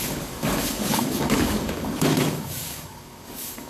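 Two people grappling on a training mat: scuffing and rustling of uniforms and bare feet, with a few knocks and one sharp thud about two seconds in as they go down to the mat.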